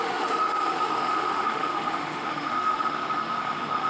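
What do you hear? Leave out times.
Aquarium pumps and filters running with a steady hum, over water trickling and bubbling.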